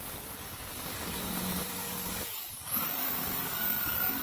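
Electric drill spinning a wire brush wheel against the heater's steel stand, scrubbing off rust and old paint. The motor whine and brush scrape ease briefly just past halfway, then come back louder.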